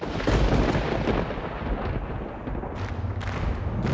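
A thunder-like rumble that starts suddenly, with a sharp crack, just after the start and then rolls on deep and noisy. Two more sharp cracks come near the end.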